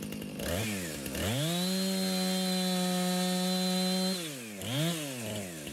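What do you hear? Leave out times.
Husqvarna two-stroke chainsaw cutting brush and saplings.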